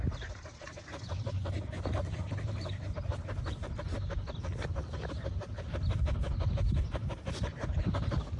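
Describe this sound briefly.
Two young Australian Cattle Dogs panting and scuffling as they play-wrestle in grass.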